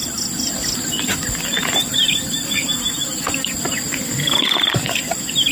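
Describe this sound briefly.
A serving spoon clinking and scraping against plastic plates and a wok as coconut-milk fish curry is dished out, in sharp scattered clicks.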